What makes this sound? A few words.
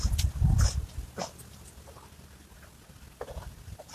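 breathing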